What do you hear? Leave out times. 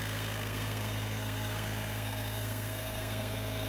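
Deutz diesel engine of an Ingersoll Rand portable air compressor running steadily.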